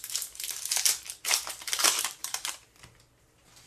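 Foil Upper Deck hockey card pack wrapper crinkling in the hands in quick crackly bursts for nearly three seconds, then stopping.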